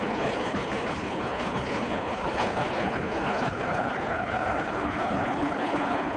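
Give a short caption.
Freight train of Taki 1000 tank wagons rolling steadily past: a continuous rumble of steel wheels on rail.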